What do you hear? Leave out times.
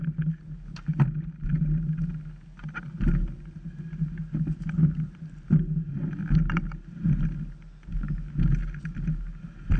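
Mountain bike rolling fast on asphalt, heard on the bike's action camera: a loud steady drone of tyres and wind.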